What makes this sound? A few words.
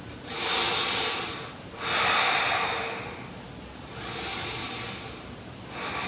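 breathing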